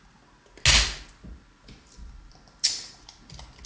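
A single sharp computer-keyboard key press about a second in, then a faint click near the three-second mark, against near silence.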